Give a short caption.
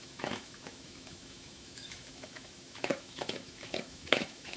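Small dog crunching dry kibble from a small ceramic dish: irregular sharp crunches and clicks, often a few in quick succession.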